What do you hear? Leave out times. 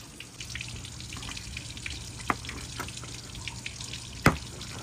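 Marbles clicking and knocking along a wooden marble run.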